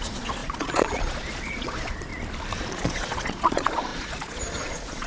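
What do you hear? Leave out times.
Kayak paddle strokes in river water: irregular splashes as the blades dip in and pull through, with water running off them.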